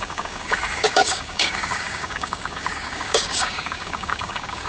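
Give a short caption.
Steel spoon and ladle clinking and scraping against a steel bowl and a kadai, with the curry gravy simmering. The clinks are irregular and sharp.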